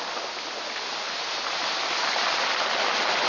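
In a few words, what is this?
ocean waves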